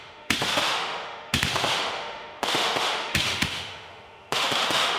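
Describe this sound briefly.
A rack of Magnus 5-ball Roman candles firing together, shot after shot, with dense crackling from the crackle comets. The crackling swells with each volley and fades between them.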